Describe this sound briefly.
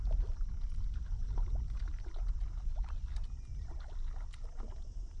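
Wind buffeting the microphone in an uneven low rumble, with a steady high insect buzz and scattered small clicks over it.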